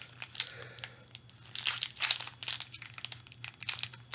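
Plastic candy bar wrapper crinkling in bursts of sharp crackles as it is opened, loudest near the end.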